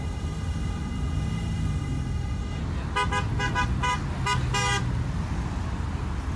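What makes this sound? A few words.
car horn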